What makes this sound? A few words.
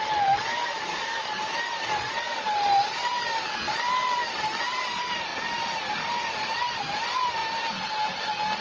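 car polisher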